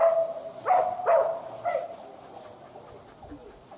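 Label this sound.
dog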